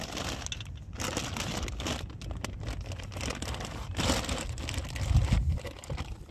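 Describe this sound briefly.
Thin plastic bag crinkling and rustling in irregular bursts as it is handled.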